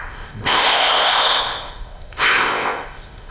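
A powerlifter's heavy, forceful breaths while squatting a loaded barbell: two loud, sharp breaths about two seconds apart, each trailing off over about a second.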